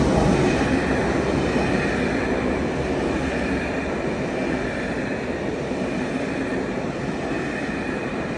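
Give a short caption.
Double-deck electric commuter trains passing through a station at speed, their wheels rumbling and clattering on the rails.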